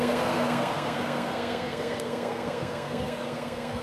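Class 91 electric locomotive passing at speed at the tail of an InterCity 225 train. Its steady motor hum ends about a second in, leaving an even rush of wheel and air noise.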